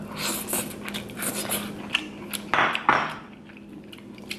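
Close-up eating sounds of king crab legs: wet chewing and smacking of crab meat, then the crackle of the crab shell being cracked and pulled apart by hand, loudest about three seconds in. A faint low hum runs underneath.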